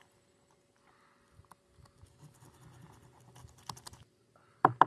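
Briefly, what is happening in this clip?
Knife blade scraping the scales off a creek chub against a wooden tabletop: bursts of quick, rasping strokes with pauses between them.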